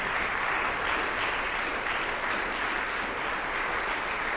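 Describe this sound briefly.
The last chord fades into a brief hush.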